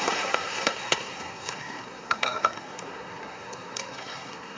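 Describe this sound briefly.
Hatchet chopping into a wooden stake.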